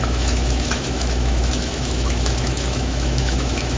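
Pork belly frying faintly on a grill pan: a soft hiss with scattered small crackles, over a steady low hum.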